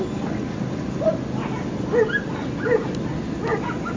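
A dog barking repeatedly in short, evenly spaced barks, a little under one a second.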